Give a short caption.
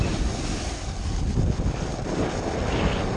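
Wind buffeting the microphone together with a snowboard's base and edges hissing and scraping over firm spring snow as it carves downhill, the noise swelling and easing with the turns.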